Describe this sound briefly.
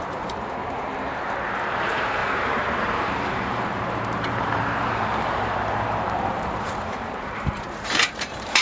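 Molten bronze being poured from a crucible into a steel ingot mold over a steady rushing noise.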